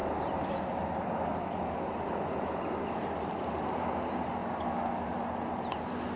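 Steady outdoor wind-and-water noise around a small boat on a lake, with a few faint, short high bird chirps.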